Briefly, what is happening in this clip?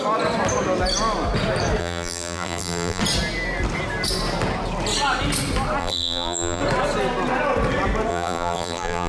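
Basketball bouncing on a hardwood gym floor during a pickup game, with repeated sharp thuds echoing in the large hall.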